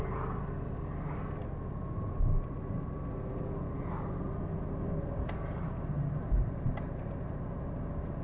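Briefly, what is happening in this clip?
Car driving at town speed, heard from inside the cabin: a steady engine and road rumble.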